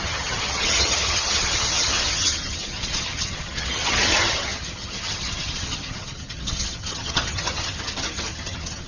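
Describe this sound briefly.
Kitchen food-preparation sounds: several bursts of hissing rustle.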